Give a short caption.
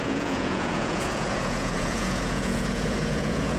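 A motor vehicle's engine running close by in street traffic.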